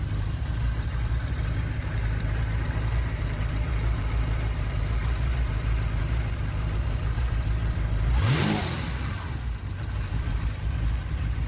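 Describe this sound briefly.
Jaguar E-type Series 3's 5.3-litre V12 idling steadily.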